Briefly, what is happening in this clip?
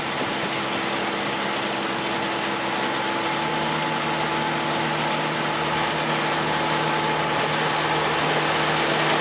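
Iseki Japan 4075 combine harvester running as it cuts and threshes rice, its diesel engine a steady hum with a higher whine above it, growing steadily louder as the machine approaches.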